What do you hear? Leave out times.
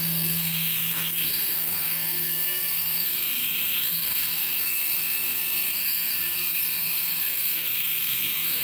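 Small electric toy RC helicopter's coaxial rotor motors whining steadily as it hovers.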